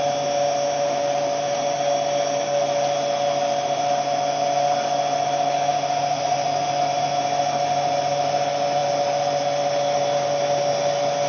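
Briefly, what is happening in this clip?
Axis drive motors of a homemade CNC plasma table whining steadily as the gantry moves a marker across plywood, tracing a 900 mm test square used to set up the X and Y axes before the plasma torch is fitted.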